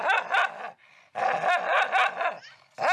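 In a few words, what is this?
dog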